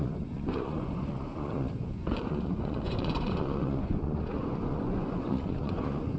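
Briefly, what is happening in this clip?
Wind rushing over an action camera's microphone as a mountain bike descends a dry dirt trail, mixed with the tyres rolling on dirt and gravel and scattered brief knocks from the bike over bumps.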